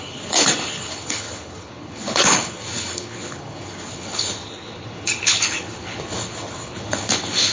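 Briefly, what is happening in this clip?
A cardboard shipping box being opened by hand: packing tape slit and the flaps pulled open.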